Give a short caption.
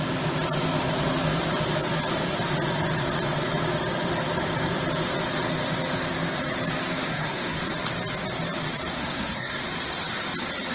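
A seed and cereal cleaner-grader running steadily: a constant machine hum under a strong steady hiss, with a few faint ticks now and then.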